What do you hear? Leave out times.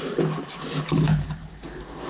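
A small cardboard presentation box being handled and opened.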